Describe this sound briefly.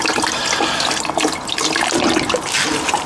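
Water running out of a plastic water bottle holed by crossbow bolts, broken by about seven sharp thumps as a 50 lb pistol crossbow is shot and its bolts hit the bottle.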